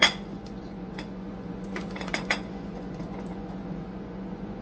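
Metal utensil clinking against a plate while whipped cream is spooned onto a serving: one sharp clink about a quarter second in, then a few lighter clicks around two seconds in, over a steady low hum.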